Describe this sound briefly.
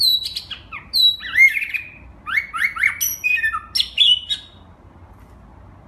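White-rumped shama singing in bursts of varied whistled phrases.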